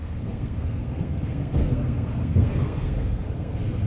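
Steady low rumble inside the passenger saloon of a Class 142 Pacer diesel railbus, its underfloor engine running, growing a little louder about two seconds in.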